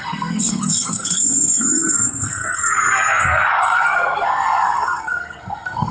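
Expressway traffic passing: the tyre and engine noise of passing vehicles swells about two and a half seconds in and fades a few seconds later. A brief high thin whistle comes about half a second in.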